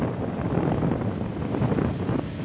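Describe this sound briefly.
A motor vehicle running: a steady low engine hum under a loud rushing noise that rises and falls.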